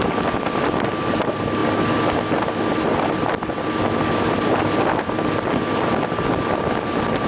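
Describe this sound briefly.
Rigid inflatable boat's engine running steadily at speed.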